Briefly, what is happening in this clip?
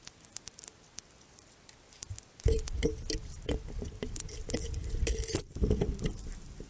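Scattered drips and sharp ticks of water.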